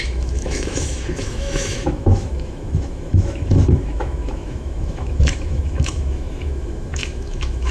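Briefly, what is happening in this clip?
A person chewing and eating rice with fried egg and dal.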